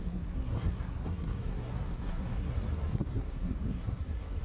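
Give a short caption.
Strong wind buffeting the microphone in a steady low rumble, with surf washing in behind it.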